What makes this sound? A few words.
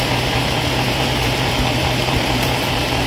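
machine hum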